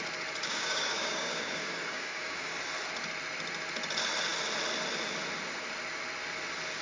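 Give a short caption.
Metal lathe running with its chuck spinning over a steady motor whine.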